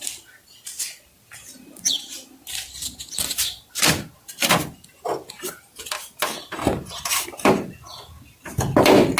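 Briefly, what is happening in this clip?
A Volkswagen Jetta A3's hood release and hood being worked by hand.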